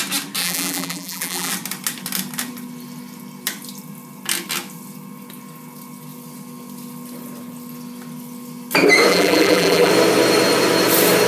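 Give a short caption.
Clicks and knocks of hands setting up the lathe and coolant hose.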